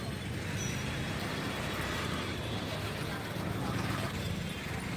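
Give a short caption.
City street traffic heard from inside a moving car: a steady low rumble of engine and road noise, with passing vehicles and scattered voices outside.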